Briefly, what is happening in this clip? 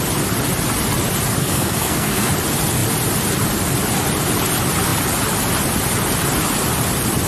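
Whitewater rapids rushing over boulders.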